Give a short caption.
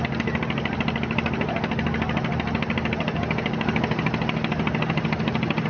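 Boat diesel engine running steadily at a constant speed, a low drone with a fast, even knocking rhythm.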